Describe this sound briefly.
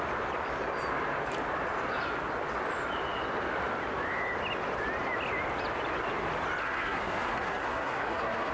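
Woodland outdoor ambience.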